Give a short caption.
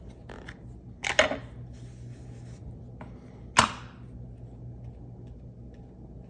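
Plastic ink pad cases being picked up, opened and set down on a craft mat.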